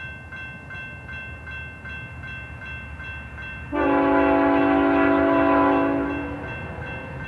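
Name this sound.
crossing bell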